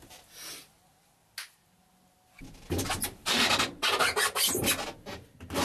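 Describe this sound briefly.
Hands rubbing and smoothing a shaggy fur rug over a foam mattress pad.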